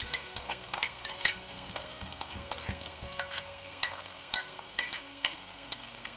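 Hot oil sizzling and crackling with many sharp pops as chopped onions are tipped into a pan of fried spices, with a metal spoon scraping the onions out of a plastic container.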